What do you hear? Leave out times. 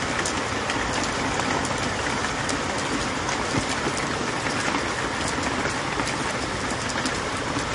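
Heavy, steady rain falling on open grass, fields and trees: a constant hiss dotted with the ticks of individual drops.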